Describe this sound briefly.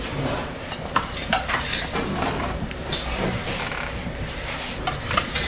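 Irregular metal clinks, knocks and scrapes of a tool and the breads against the metal floor of a bread oven as puffed balloon bread is turned and shifted, over a steady low hum.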